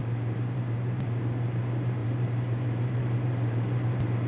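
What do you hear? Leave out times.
A steady low hum with hiss underneath, slowly getting a little louder, with a few faint clicks.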